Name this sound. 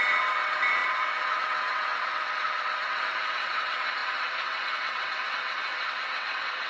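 model train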